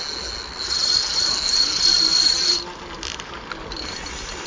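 Ultralight spinning reel buzzing with a steady, high-pitched ratcheting whir while a trout is being played. It stops abruptly about three seconds in.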